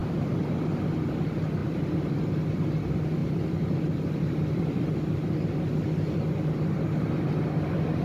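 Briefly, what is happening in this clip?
City bus engine idling steadily while the bus stands still, heard from inside the passenger cabin as a low, even hum.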